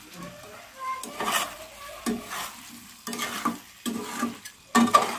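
Metal spatula stirring and scraping chicken curry with tomatoes around a metal kadhai in a series of irregular strokes, the loudest near the end, over the sizzle of the cooking curry.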